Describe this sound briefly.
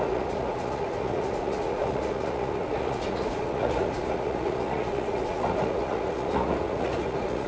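Interior running sound of a KiHa 11 diesel railcar under way: steady engine and wheel noise.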